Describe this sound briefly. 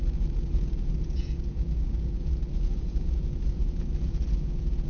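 Airbus A320 cabin noise as the airliner rolls along the ground after landing: a steady low rumble of engines and wheels on the pavement, with a constant hum over it.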